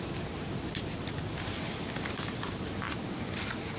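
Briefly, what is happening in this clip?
Paper inserts and small cardboard boxes from an iPhone 4 package being handled: rustling, crinkling and light taps throughout.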